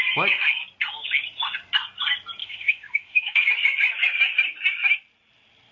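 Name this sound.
phone speaker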